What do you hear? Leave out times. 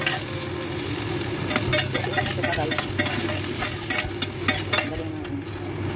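Carrot chunks sizzling as they fry in oil in a stainless steel pan.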